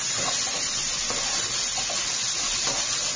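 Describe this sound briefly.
Rice and toasted vermicelli sizzling in hot oil in a nonstick pot while a wooden spoon stirs them, with faint scraping strokes now and then: the rice being sautéed for pilaf before the water goes in.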